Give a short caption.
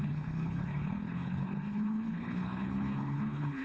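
KTM 1290 Super Duke GT's V-twin engine being ridden hard, its revs climbing and falling again and again through the corners and gear changes.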